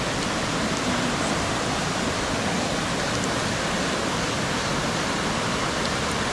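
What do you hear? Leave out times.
Mountain stream flowing over rocks: a steady, even rush of water.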